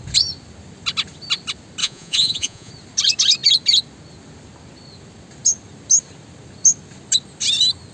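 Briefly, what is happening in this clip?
Red siskin singing in bursts: short sharp chirps and rising whistled notes.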